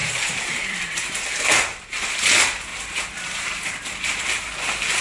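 Gift-wrapping paper rustling and crinkling as a present is unwrapped and a box opened, with two louder crackles a little after one and a half and two and a half seconds in.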